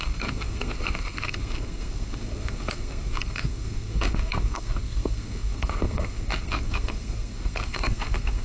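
Wind buffeting the microphone as a steady low rumble, with scattered short sharp clicks and taps.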